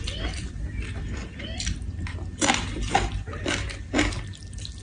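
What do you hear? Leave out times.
Close-up eating sounds from a person chewing.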